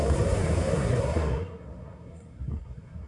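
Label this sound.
balloon burner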